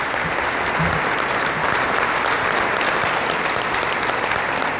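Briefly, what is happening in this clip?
Audience applauding.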